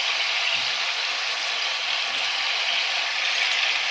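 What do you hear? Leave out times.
Liver and vegetables sizzling steadily in hot oil in a pot.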